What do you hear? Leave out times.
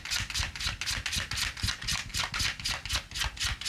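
A deck of tarot cards being shuffled by hand.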